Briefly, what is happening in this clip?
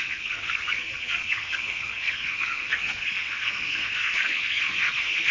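A large flock of young broiler chicks cheeping together: many high, short peeps overlapping into a steady din.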